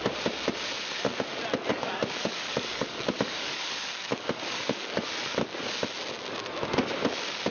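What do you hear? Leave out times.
Fireworks going off in a continuous barrage: a dense, unbroken string of bangs and crackling from aerial bursts.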